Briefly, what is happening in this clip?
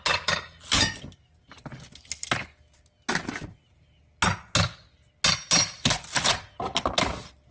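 Wooden lap siding boards being pried and ripped off a wall with a claw hammer and a flat pry bar: irregular bursts of cracking and splintering wood, with knocks and metal clinks from the tools.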